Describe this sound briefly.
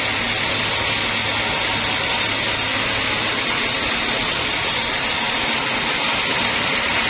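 Band sawmill running, its blade sawing through hard teak wood: a steady hissing machine noise with a low motor hum underneath.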